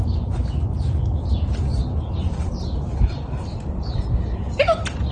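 Small birds chirping over and over in the background, over a steady low rumble. Near the end comes one short high-pitched call that bends up and down.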